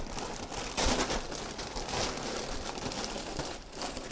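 Clear plastic poly bag crinkling and rustling as it is handled around a packed duffel bag, with loudest rustles at the start and about a second in.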